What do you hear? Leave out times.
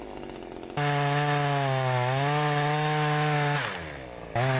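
Chainsaw running at high revs.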